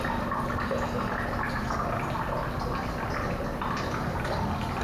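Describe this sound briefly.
Water trickling and dripping from a small courtyard wall fountain, a steady patter of many small splashes.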